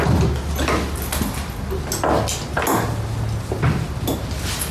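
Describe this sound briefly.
Irregular knocks and clinks of horse tack being handled, with footsteps and shuffling around a cross-tied horse, over a steady low hum.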